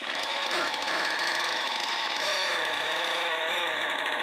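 Nitro engine of a Team Associated MGT 8.0 RC monster truck on a cold start, buzzing loudly and steadily for about four and a half seconds, then cutting out suddenly: it does not stay running.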